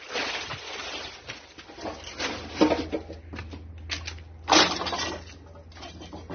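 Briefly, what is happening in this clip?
Freshly rebuilt Lister SR3 three-cylinder air-cooled diesel engine running on its first start, a steady low hum under irregular loud metallic clanks and rattles.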